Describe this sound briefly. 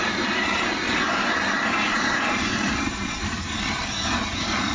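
Blue gas-cartridge blowtorch burning with a steady rushing hiss as its flame is swept over a sanded white plastic motorcycle side panel, flame-treating it to bring back the shine.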